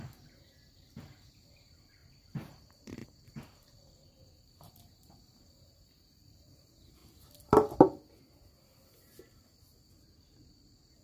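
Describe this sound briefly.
Crickets or other insects chirring steadily at a high pitch, with scattered light taps.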